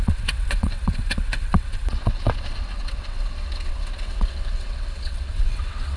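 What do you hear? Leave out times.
Longboard wheels rolling over asphalt with a steady low rumble, heard close up from the board.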